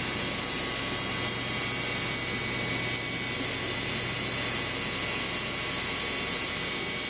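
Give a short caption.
Steady machine-shop machinery noise: a continuous whine with several steady high tones over a hiss, with no breaks.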